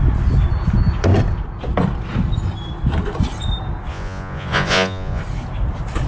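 Wooden cabinet door and its hardware being handled: scattered sharp knocks and clicks, the loudest about half a second in and two close together about four and a half seconds in, over a low rumble.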